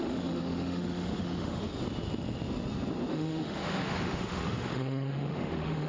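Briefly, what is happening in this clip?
Quadcopter's electric motors and propellers whirring, heard close up from the camera on board, the whine shifting up and down in pitch as the throttle changes.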